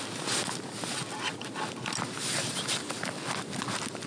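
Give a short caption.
Close handling noises: rustling of a padded winter jacket with irregular clicks, crackles and crunches as a thermos flask is taken out and handled.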